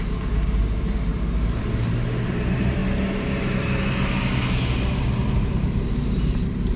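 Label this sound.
vehicle engine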